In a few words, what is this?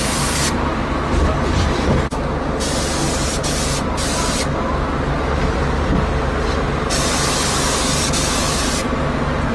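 spray gun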